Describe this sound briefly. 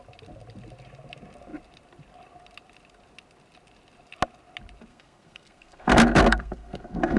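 Underwater sound picked up through a camera's waterproof housing on a breath-hold spearfishing dive: a steady faint drone with scattered clicks.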